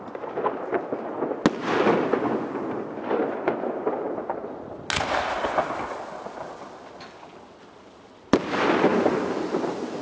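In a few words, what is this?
fireworks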